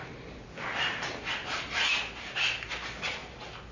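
Palette knife scraping oil paint across canvas in a run of about nine quick strokes starting about a second in, a few of them giving a short squeak.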